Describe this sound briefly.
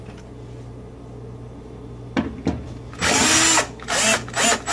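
An electric screwdriver backs out four Phillips screws.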